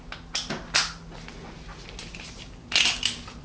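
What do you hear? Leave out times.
Metal hand tools clinking and clicking, a socket and ratchet being handled.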